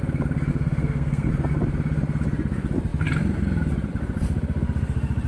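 Motorcycle engine running steadily with a fast, even low beat as the bike climbs a slope, with a couple of brief clicks a little past the middle.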